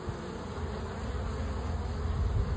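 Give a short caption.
Bees buzzing around the entrance of a honeybee hive, a steady low hum of wingbeats. A few short low thumps break in.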